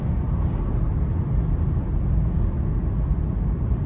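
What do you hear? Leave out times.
Steady low road and engine rumble heard inside a moving car's cabin.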